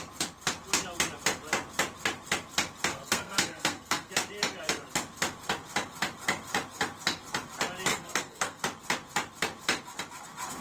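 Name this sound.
power hammer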